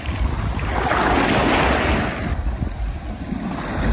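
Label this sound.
wind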